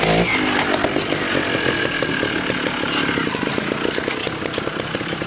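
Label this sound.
motorcycle engine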